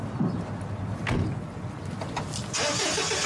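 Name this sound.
car engine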